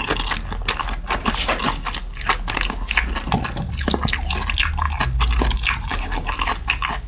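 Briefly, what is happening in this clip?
Close-miked eating of Buldak spicy stir-fried instant noodles.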